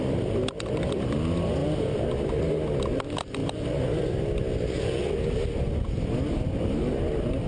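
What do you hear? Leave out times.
Zero MX electric dirt bike's motor and drivetrain running hard over rough trail, its pitch rising and falling with the throttle, over heavy wind and trail rumble. A few sharp knocks from the bike hitting bumps.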